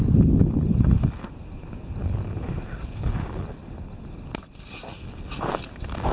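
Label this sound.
footsteps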